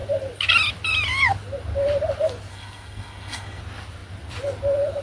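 A kitten gives two short high squeals about half a second in, the second falling in pitch at its end, as kittens play-fight. A dove coos three times in the background, about every two and a half seconds, and there is a soft knock near the end.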